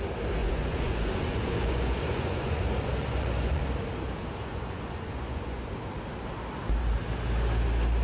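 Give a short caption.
Double-decker bus engines running and passing in street traffic, a steady low rumble under road noise.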